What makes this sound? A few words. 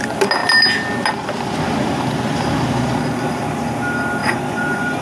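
reversing alarm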